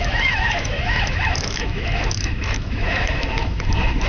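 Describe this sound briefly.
Spinning reel being cranked, with light clicking and rattling from the reel and its handle, over a steady low rumble of wind on the microphone.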